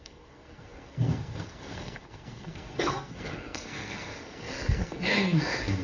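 Scattered brief human vocal sounds, including a cough, with a low thump about a second in and another about four and a half seconds in.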